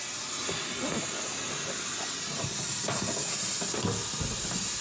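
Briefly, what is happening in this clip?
Dudley Elite toilet cistern refilling with a steady hiss.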